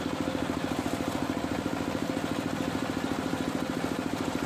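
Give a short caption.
Single-cylinder diesel engine of a mobile circular sawmill running steadily, driving the saw.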